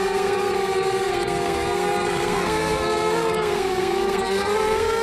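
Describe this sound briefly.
A 250-size racing quadcopter's brushless motors and propellers whine, heard through its onboard camera.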